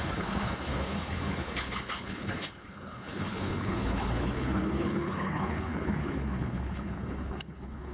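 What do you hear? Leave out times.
Volkswagen 24-220 Worker box truck's diesel engine pulling past under load.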